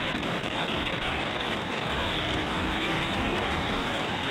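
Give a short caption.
Onboard sound of a Ducati 888 at racing speed: the V-twin engine under heavy wind noise on the microphone, very loud and distorted.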